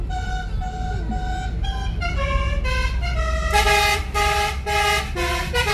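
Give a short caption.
Basuri 'telolet' multi-trumpet horn playing tunes note by note, heard from inside the car cabin over steady road rumble.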